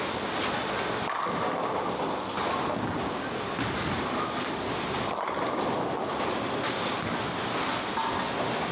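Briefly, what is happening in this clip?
Busy bowling-alley din: bowling balls rolling down the lanes in a continuous rumble, with a handful of sharp crashes of pins and a murmur of crowd chatter underneath.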